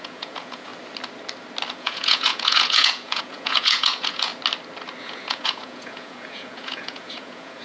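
Plastic layers of a LanLan 2x2 puzzle cube clicking as they are turned by hand. The clicks are scattered at first, come in a quick, loud flurry from about one and a half to four and a half seconds in, then thin out to single clicks again.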